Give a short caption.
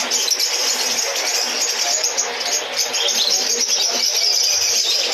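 Steady, dense chirping and chattering of many small caged birds all at once, high-pitched and unbroken.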